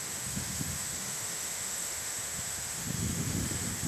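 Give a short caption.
Heavy downpour hissing steadily in strong gusting wind. Low rumbles swell and fade several times.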